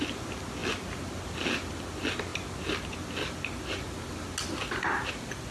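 A person chewing a crunchy thin cookie, a tiramisu Oreo thin, with the mouth closed: faint, irregular crunches, with a sharper click near the end.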